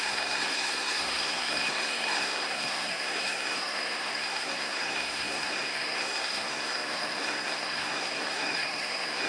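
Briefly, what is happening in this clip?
Large Eurochippers truck-mounted wood chipper running steadily at working speed: a loud, even noise with a constant high whine.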